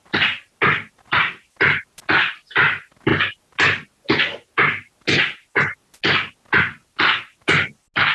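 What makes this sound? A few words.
footsteps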